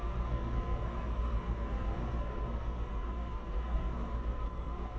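Steady background hum and hiss with a strong low rumble and a constant thin high tone, unchanging throughout.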